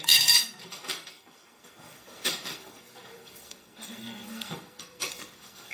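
Metal spoon and fork clinking and scraping on a ceramic plate of rice: a few separate clinks, the loudest about half a second in with a short ringing.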